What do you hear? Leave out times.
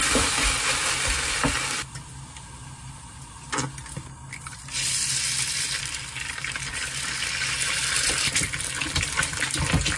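Food sizzling in a frying pan.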